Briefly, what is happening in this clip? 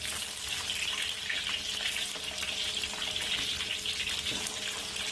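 Salted fish frying in hot oil in a wok: a steady sizzle, with a few short scrapes and clinks of a metal spatula turning the pieces.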